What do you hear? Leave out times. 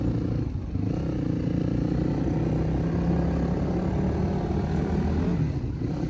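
Motorcycle engine running while riding.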